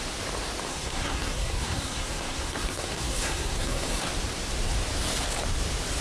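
Rustling with a handful of sharp clicks and knocks over a steady low rumble.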